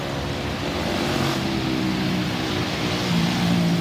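Low engine drone with a few steady low tones over a noisy hum, growing louder from about two and a half seconds in as the tones dip slightly in pitch.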